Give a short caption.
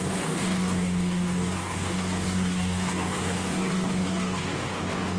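Kubota DC-70 rice combine harvester's diesel engine running steadily under load while it cuts and threshes rice, a deep even hum under the clatter and hiss of its machinery.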